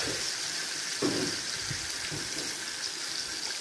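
Chicken kurma sizzling and bubbling in an aluminium wok, a steady hiss, with a single short knock about a second in.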